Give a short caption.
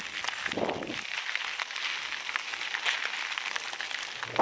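Mountain bike riding over a rough dirt and gravel trail: tyres crunching and the bike rattling, with many small clicks and knocks, and a couple of brief louder swells.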